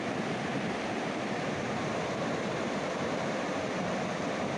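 Fast-flowing river current rushing over rocks: a steady, even rush of water.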